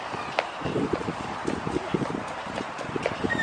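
Footsteps on a concrete sidewalk: a small child's rubber rain boots and the steps of someone following, many short irregular steps.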